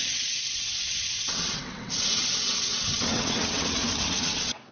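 Sandpaper held by hand against a pine disc spinning on a wood lathe: a steady hiss that dips briefly about two seconds in, then cuts off abruptly near the end.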